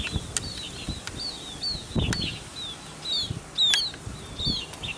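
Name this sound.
bird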